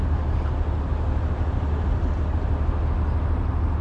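Steady low rumble of an idling engine.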